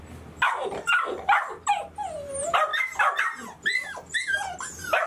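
Several golden retriever puppies, about nine weeks old, barking, yipping and howling together in overlapping high calls, starting about half a second in.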